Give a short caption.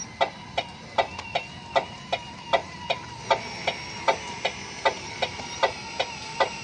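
1:14-scale RC hydraulic excavator working.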